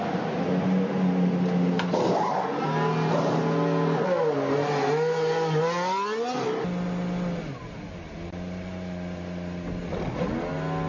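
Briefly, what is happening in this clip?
Formula 1 car's turbo V6 engine in the pit lane: a steady note on the pit-lane speed limiter whose pitch swoops down and climbs again several times as the car slows into its box and pulls away.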